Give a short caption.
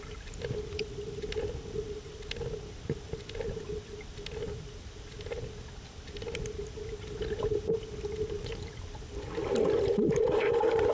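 Water splashing and gurgling with a few sharp clicks as the model diving robot goes under.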